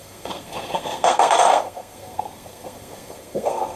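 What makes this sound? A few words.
marble run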